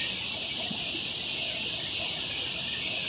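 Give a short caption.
A dense, steady, high-pitched chorus of frogs calling, over a fainter rush of flowing water.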